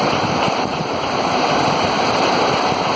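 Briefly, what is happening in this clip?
Spinning blades of a 3D hologram LED advertising fan, a steady whoosh of rushing air that holds the same pitch and level throughout.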